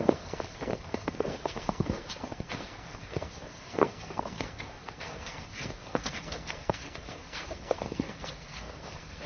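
Footsteps crunching in fresh snow at a steady walking pace, about two steps a second, with one heavier step about four seconds in.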